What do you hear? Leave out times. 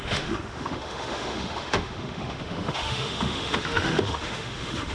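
Wind buffeting the microphone on an open boat at sea, a gusty low rumble.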